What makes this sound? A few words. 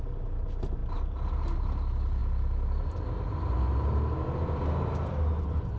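truck engine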